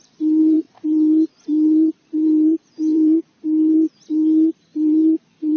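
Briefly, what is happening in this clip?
Barred buttonquail's booming call.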